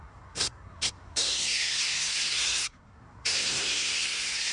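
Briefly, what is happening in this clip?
Aerosol can of spray-on bedliner spraying a coat onto a truck door sill.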